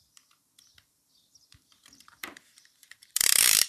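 Snap-off utility knife's blade slider ratcheting along its track near the end, a fast run of clicks lasting about half a second and by far the loudest sound. Before it, faint small clicks and crackles of soap being handled.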